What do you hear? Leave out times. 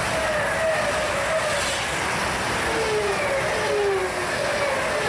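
A train running past on the rails: a steady loud rush of wheels on track.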